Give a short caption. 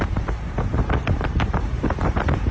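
Wind buffeting and road noise from a car moving with its window open.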